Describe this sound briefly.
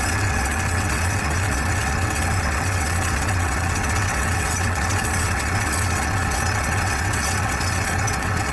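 Heavy diesel engine idling steadily: a low, even drone with a faint regular pulse.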